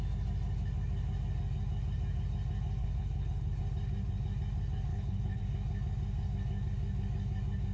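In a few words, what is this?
car engine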